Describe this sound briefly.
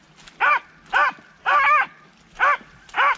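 Beagle hounds baying on a rabbit's scent trail.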